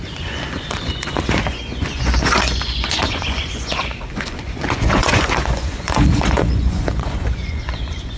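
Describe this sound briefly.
Footsteps on gravel and grass, some landing louder.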